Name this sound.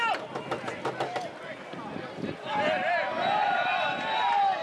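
whistle, voices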